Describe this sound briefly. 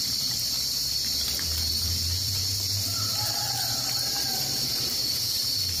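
Steady, high-pitched chorus of insects in the woods, faint and unbroken.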